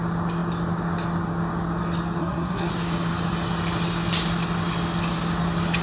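A steady low hum over an even background noise, with a few faint clicks now and then.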